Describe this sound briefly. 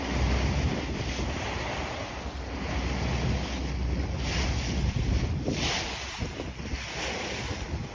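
A boat's engine running with a steady low drone under wind buffeting the microphone and the wash of choppy water.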